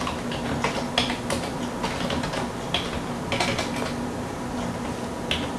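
Computer keyboard being typed on in irregular bursts of key clicks, over a steady low hum.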